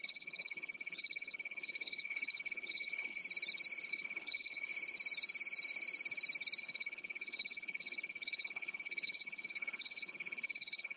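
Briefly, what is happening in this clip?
Chorus of calling insects.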